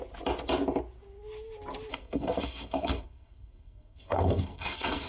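Paper and pencil handling on a desk: a run of light knocks and taps, then, near the end, a louder thump and rustle as a sheet of paper is picked up.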